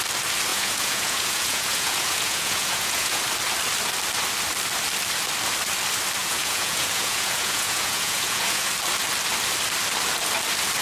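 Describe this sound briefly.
Steady rain falling, a dense even hiss with individual drops ticking through it.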